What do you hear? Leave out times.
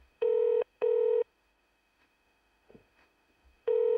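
Telephone ringback tone heard down a phone line: a longer tone.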